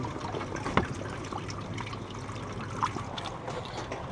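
Water trickling and splashing in a water-filled fish weigh-in bag as bass are lowered into it, with a couple of sharp knocks, about one and three seconds in.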